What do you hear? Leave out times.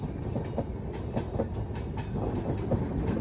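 A string of LHB passenger coaches passing at speed, wheels clattering over the rails with rapid clicks.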